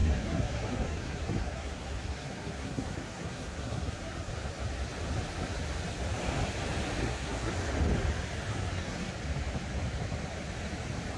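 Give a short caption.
Ocean surf breaking on the beach, a steady wash of noise, with wind buffeting the microphone in gusts that swell the low rumble several times.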